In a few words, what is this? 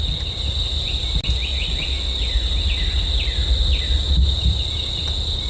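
insects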